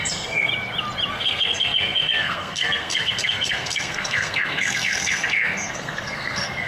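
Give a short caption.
Songbirds chirping and singing: rapid trills and short whistled phrases that follow one another without a break.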